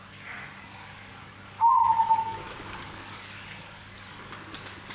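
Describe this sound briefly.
Zebra dove (perkutut) cooing.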